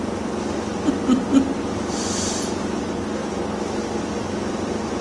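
A steady machine hum, with a few short soft sounds about a second in and a brief high hiss about two seconds in.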